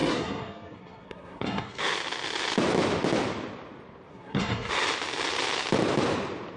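Aerial firework shells bursting in a display: about six loud bangs at uneven intervals of one to two seconds, each followed by a trailing noisy tail as it dies away.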